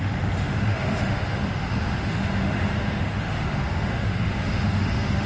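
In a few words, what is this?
freight train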